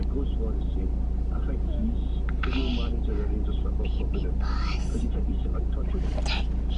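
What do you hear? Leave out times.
Steady low rumble of a car idling, heard inside the cabin, with a toddler's quiet voice now and then.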